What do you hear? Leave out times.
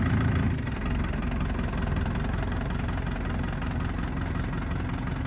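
A 1999 Iveco-Ford 75E14 lorry's four-cylinder diesel engine idling with an even throb.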